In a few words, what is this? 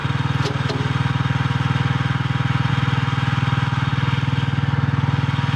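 loader engine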